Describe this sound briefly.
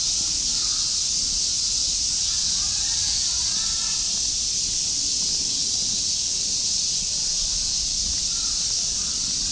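Steady hiss of falling rain, with short calls in little runs several times over it.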